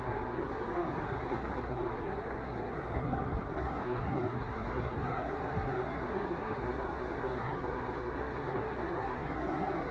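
Diesel locomotive engine running steadily during shunting, a constant rumble with no sudden events.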